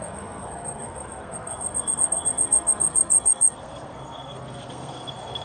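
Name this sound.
dog bell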